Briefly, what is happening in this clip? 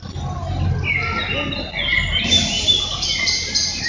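Birds chirping and singing.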